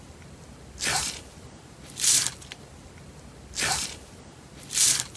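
Hand pressing repeatedly into glossy slime topped with small white foam beads, a wet squelch with each push. Four squelches come about one every second and a half, each ending in a short falling squish.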